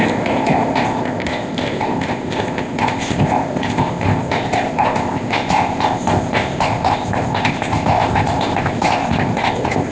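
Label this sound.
horse hooves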